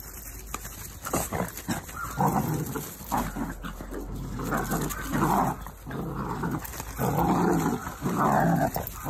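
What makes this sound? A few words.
dog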